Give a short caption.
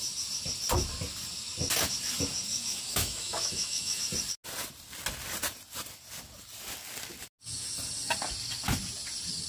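Crickets chirping in a steady, pulsing trill, with scattered knocks and clatter from household items being handled.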